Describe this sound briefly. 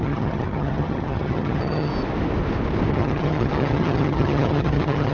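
Steady low rush of airflow buffeting the microphone of a camera mounted on a hang glider in flight.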